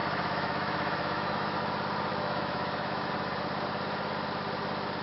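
Craftsman garden tractor engine running steadily as the tractor drives away, growing gradually fainter.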